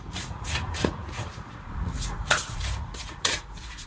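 An oracle card deck being shuffled by hand, overhand style: a faint, irregular run of soft card slaps and rustles, about two a second.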